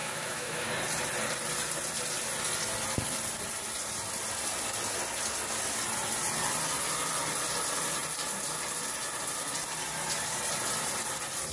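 Shower panel running at medium flow: water spraying onto tile with a steady hum under the spray, a noise called super loud. The water shuts off at the very end.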